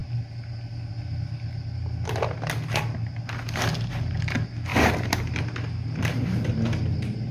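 A plastic cat-food bag crinkles and rustles in the hand as dry kibble is shaken out onto a concrete floor. The rustling comes in a run of sharp strokes starting about two seconds in, is loudest around the middle, and dies away near the end.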